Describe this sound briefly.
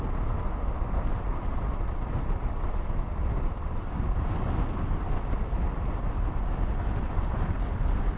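Yamaha NMAX scooter riding at speed on a highway: a loud, steady rush of wind and road noise that does not let up.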